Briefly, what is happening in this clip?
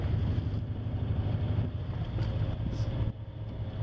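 Wind buffeting the microphone over the steady low hum of a fishing boat's engine.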